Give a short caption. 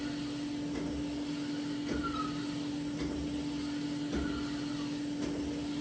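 A spindle machine works a bore in a part clamped in a fixture.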